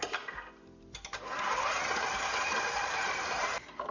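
KitchenAid 7-quart stand mixer beating softened cream cheese with its flat paddle: a few clicks at the controls, then the motor runs steadily for a couple of seconds and cuts off suddenly near the end.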